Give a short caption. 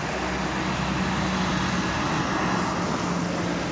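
A convoy of fire engines passing on a wet road: engines running and tyres hissing on the wet surface.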